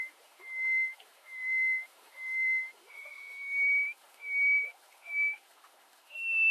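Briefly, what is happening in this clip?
Hoopoe lark singing: first a quick run of short whistled notes slowing into a few spaced ones.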